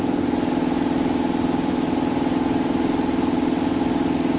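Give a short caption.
Cessna 172 Skyhawk's piston engine and propeller running steadily in flight: an even drone with no change in pitch, and a faint steady high whine above it.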